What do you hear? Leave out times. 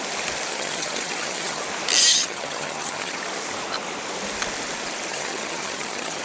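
Small mountain stream running steadily over a shallow, rocky riffle.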